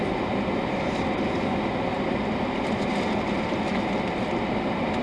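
Steady, even running noise of a car, heard from inside its cabin while it sits parked.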